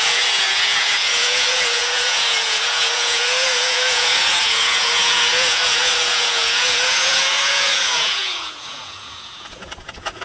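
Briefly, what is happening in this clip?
Handheld electric power tool working the wood of a tree stump, its motor pitch dipping and recovering as it is pressed into the wood.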